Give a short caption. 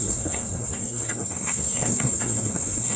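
Small narrow-gauge Barclay steam locomotive moving slowly off shed.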